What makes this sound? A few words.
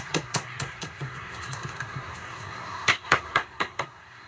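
knocking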